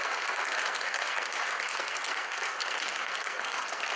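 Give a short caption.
Audience applauding.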